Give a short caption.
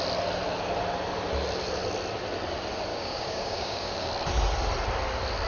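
Airbus A320neo jet engines running at a distance.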